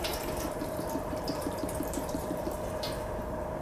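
Tap water running steadily over a block of thawed tuna and splashing into a stainless steel bowl as the salt-water brine is rinsed off.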